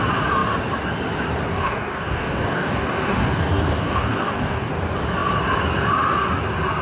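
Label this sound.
ambient noise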